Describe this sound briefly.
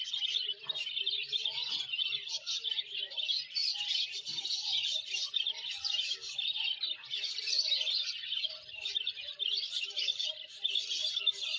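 Many small birds chirping continuously, their calls overlapping into a dense chatter, with scattered lower calls mixed in. A few faint knocks come from a knife dicing a root vegetable on concrete.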